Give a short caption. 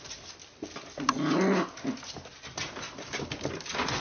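Miniature Jack Russell Terrier puppies scuffling about, their claws clicking and tapping on a wooden floor.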